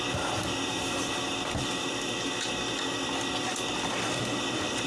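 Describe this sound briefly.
Plastic boombox casing being handled: a few light clicks and knocks.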